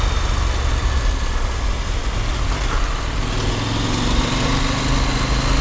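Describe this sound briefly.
Husqvarna Norden 901's parallel-twin engine running on the move, its pitch rising and falling with the throttle, under heavy wind noise on the microphone and tyre rumble on gravel.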